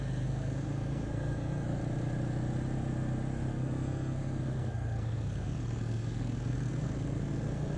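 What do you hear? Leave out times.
Single-cylinder four-stroke ATV engine running steadily under throttle on a dirt trail. Its pitch dips briefly a few times as the throttle eases.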